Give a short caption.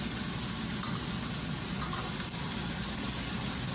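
Chicken and broccoli sizzling in a stainless steel sauté pan on a gas burner, over a steady low hum.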